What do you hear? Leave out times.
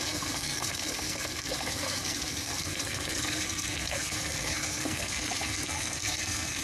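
Running water trickling steadily into a garden pond.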